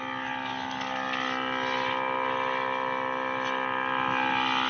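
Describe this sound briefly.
Small engine of a motorized crop sprayer running steadily, growing gradually louder.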